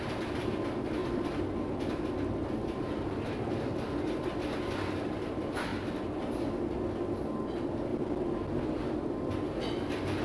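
Steady rumbling drone of a container ship under way in heavy seas, heard from inside the bridge, with the sound of wind and waves mixed in.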